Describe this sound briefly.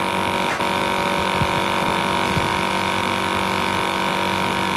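A steady hum made of several fixed tones that never change, with a few faint, scattered ticks.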